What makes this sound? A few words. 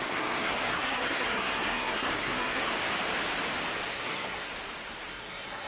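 rain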